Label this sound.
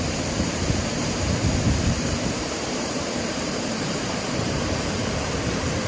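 waterfall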